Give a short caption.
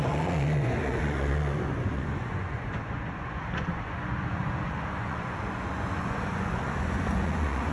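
Road traffic.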